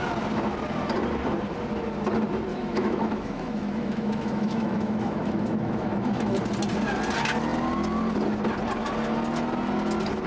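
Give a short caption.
In-cabin sound of a Subaru Impreza N9 Group N rally car's turbocharged flat-four engine being driven hard.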